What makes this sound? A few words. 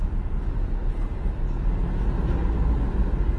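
bus engine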